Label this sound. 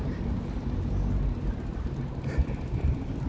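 engine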